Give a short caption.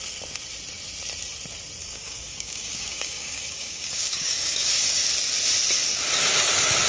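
Chopped tomatoes and chillies sizzling in a pan, cooking down to release their juice, with a few light clicks.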